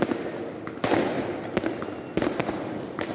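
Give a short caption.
Aerial fireworks going off non-stop in a thick string of bangs and crackles.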